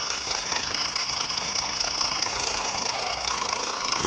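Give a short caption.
Freshly overhauled diesel truck engine idling, heard close up from the engine bay, with a steady even clatter.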